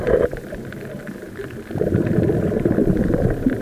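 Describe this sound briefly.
Muffled underwater noise picked up through an action camera's waterproof housing.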